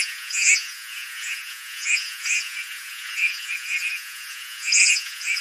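Red-crested pochards calling from a flock on the water: short, harsh notes repeated in irregular clusters of two or three, the loudest a little after four and a half seconds in.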